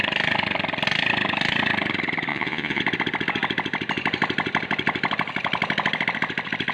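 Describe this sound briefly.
Honda XRM110's single-cylinder four-stroke engine idling steadily with a fast, even putter, running again after its cylinder block was rebored.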